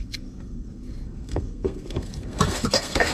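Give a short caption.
Stemmed drinking glasses clinking as they are handled and packed into a cardboard box.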